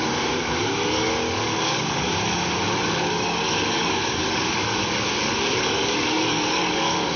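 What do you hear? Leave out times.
Several demolition derby cars' engines revving hard at once, each pitch repeatedly rising and falling and overlapping the others as the cars ram and push against each other.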